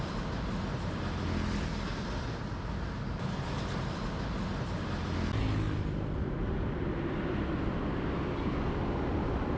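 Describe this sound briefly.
Heavy trucks driving past on a road.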